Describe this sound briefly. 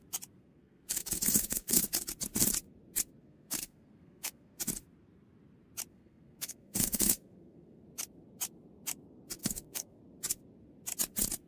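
Computer keyboard being typed on, fast runs of key clicks broken by short pauses.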